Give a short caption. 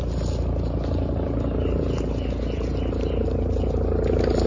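Guinea pigs chewing dry pellets: a quick, continuous run of small crisp crunches over a steady low hum.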